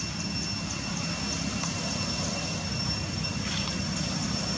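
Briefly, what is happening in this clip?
Steady outdoor background noise: a low rumble that grows slowly louder, with two steady high-pitched tones above it.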